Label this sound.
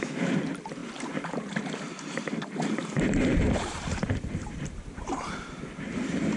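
water splash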